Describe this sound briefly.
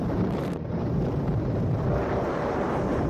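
Wind buffeting the microphone from a moving vehicle, a steady low rumble.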